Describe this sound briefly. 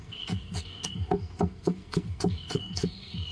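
A steel cleaver chopping peeled garlic cloves on a wooden chopping block.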